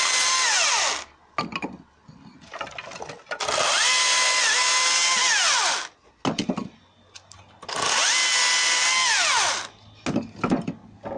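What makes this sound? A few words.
chainsaw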